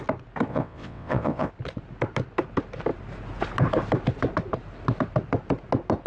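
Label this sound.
saw and hammer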